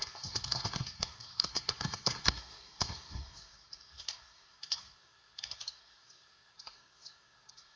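Typing on a computer keyboard: a quick run of keystrokes for about three and a half seconds, then a few scattered single clicks.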